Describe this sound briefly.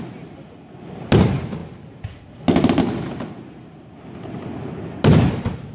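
Aerial firework shells bursting overhead.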